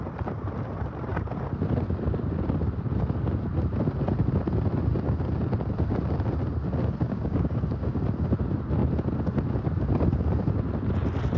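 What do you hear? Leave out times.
Steady loud rumble of a freight train, mixed with wind on the microphone.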